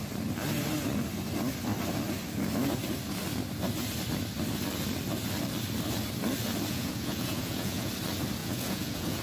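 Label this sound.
motorcycle engines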